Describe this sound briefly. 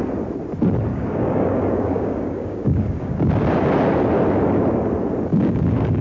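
Heavy coastal artillery firing.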